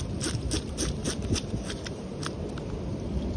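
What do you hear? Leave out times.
Hunting knife scraping the large scales off a red drum, in quick repeated strokes, each a short rasp.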